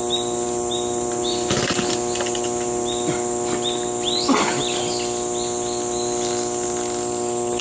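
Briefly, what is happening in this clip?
Small birds chirping and twittering.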